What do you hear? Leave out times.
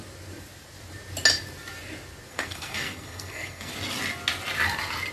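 A steel ladle stirring a thin tamarind gravy in a clay pot, scraping and knocking lightly against the pot's side.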